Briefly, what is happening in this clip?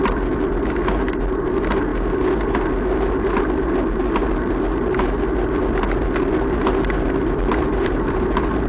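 Steady rumble of wind and road noise on the microphone of a camera carried on a moving bicycle.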